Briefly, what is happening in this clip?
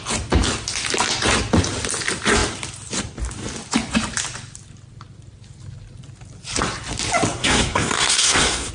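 Glossy slime being stretched, folded and pressed by hand, giving dense wet crackles and pops. It comes in three long bouts with short pauses between.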